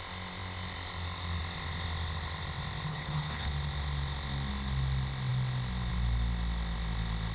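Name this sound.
air compressor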